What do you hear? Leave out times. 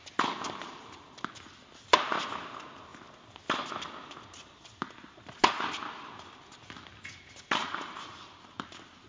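Tennis rally in an indoor tennis hall.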